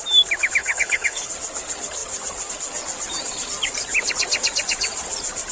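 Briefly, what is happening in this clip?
Woodland ambience fading in: a steady high insect trill, with birds chirping in short runs of quick notes now and then.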